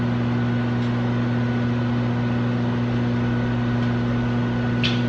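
Microwave oven running with a steady electrical hum, and a few light clinks near the end.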